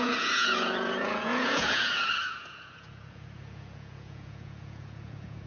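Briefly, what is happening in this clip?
A car's tyres squealing with a wavering pitch as it spins donuts, the engine revving hard under them.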